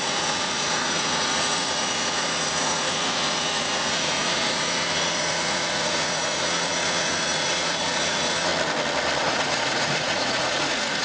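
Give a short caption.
CONTEC Verticalis wall planer milling off the surface of a wall: a loud, steady grinding machine noise with several held tones.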